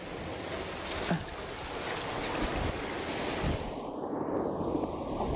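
Sea surf washing over shore rocks, with wind buffeting the microphone in low thumps.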